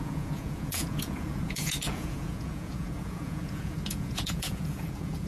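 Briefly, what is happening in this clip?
Spring-loaded desoldering pump (solder sucker) being cocked and fired again and again on a circuit-board joint to clear the solder from a capacitor lead.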